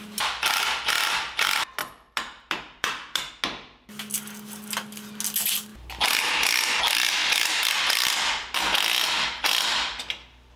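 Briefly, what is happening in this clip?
Cordless 12-volt Milwaukee right-angle power tool running in short bursts, driving the case bolts of a reassembled aluminium Polaris transmission, with clinks and knocks of tools and metal parts. Later come longer bursts of power-tool work over a steady low hum.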